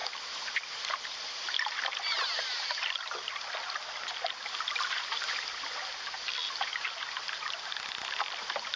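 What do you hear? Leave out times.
Running water splashing and trickling steadily, with repeated chirping trills over it.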